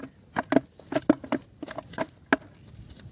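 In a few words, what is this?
waterfowl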